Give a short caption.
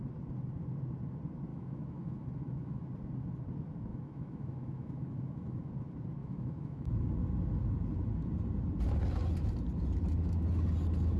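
Boeing 737-900ER landing, heard from inside the cabin: a steady engine and air noise on final.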